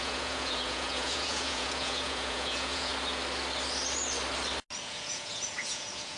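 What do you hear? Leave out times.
Birds chirping again and again in short, high calls over steady outdoor background noise.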